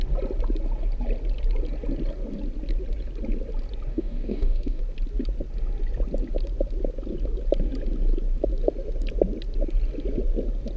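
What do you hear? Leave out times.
Underwater ambience picked up by a camera held beneath the surface over a coral reef: a muffled, steady low rumble of moving water with a dense, irregular crackle of small clicks throughout.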